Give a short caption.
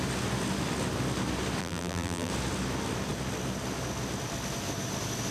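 Lockheed C-130 Hercules's four turboprop engines running steadily as the aircraft taxis, a loud propeller drone.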